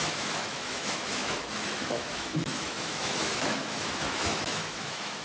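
Thin plastic sheeting crinkling and rustling as it is pulled and bunched off a radiator by hand, with a few sharper crackles, the loudest just before three and a half seconds in.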